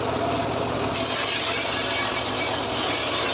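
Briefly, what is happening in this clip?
Homemade engine-driven table circular saw ripping a teak log lengthwise.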